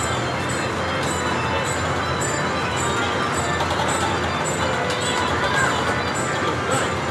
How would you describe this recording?
"Le Carrousel in Bryant Park, specially created to complement the park's French classical style, is an homage to both European and American carousel traditions."